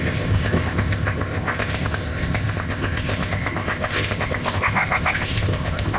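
Poultry clucking: a run of short, quickly repeated calls through the middle, over a low rumble.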